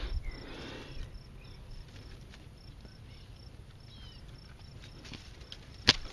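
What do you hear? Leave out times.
Rustling of dry grass and scraping among rocks as a dropped largemouth bass is grabbed by hand.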